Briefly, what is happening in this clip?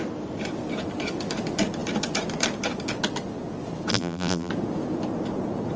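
Flat-blade screwdriver turning a slotted camera bolt in an aluminium quick release plate, tightening it to the camera.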